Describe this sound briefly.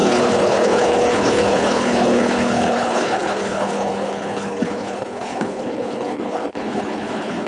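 Small pull-start portable generator running steadily with an even engine hum that grows gradually fainter.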